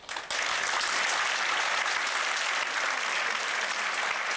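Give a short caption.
Audience applause.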